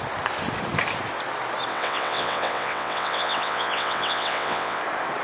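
Small birds chirping a few times over a steady outdoor rush of background noise, with a few sharp knocks in the first second.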